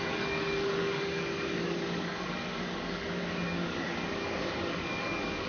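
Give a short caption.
Upright vacuum cleaner running steadily as it is pushed over carpet: a constant motor hum with a faint high whine.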